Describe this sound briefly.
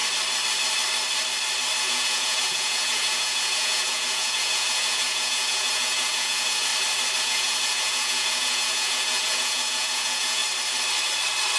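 Bandsaw running with a 3/8-inch blade, ripping through a dry, seasoned hardwood log: a steady sawing noise over the hum of the saw. The blade is finer than a log needs, by the owner's account.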